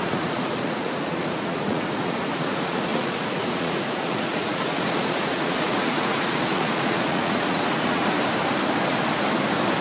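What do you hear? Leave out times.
Swollen river rapids, white water rushing hard over and between boulders after heavy rain.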